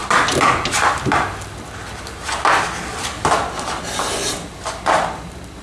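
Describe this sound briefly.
Metal straight edge clinking and tapping against the sheet-metal car hood as it is set down and shifted, a run of sharp, irregular clicks.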